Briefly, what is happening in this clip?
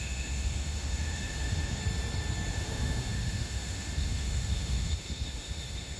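Electric awning motor on an Airstream travel trailer running steadily as the awning rolls out.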